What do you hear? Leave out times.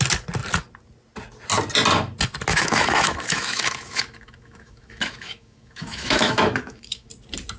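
Hands working a plastic action figure free of its packaging: irregular clicking, rattling and rustling from the plastic tray, wire ties and the toy's jointed parts, in quick clusters with short pauses.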